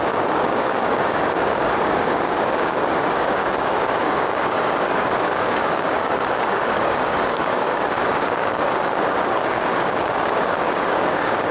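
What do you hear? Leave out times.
Electric RC plane (FPV Raptor 1600mm) heard from its onboard camera in flight: a steady rush of airflow and propeller noise with a thin, high motor whine on top.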